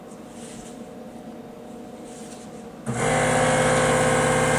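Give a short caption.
A plastic bag is handled with light clicks and knocks as it is set into a countertop vacuum sealer.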